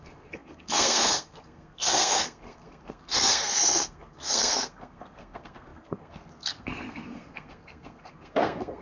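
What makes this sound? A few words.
noodle slurping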